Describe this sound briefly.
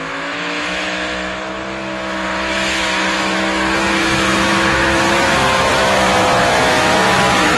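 Multi-engine modified pulling tractor launching down the track.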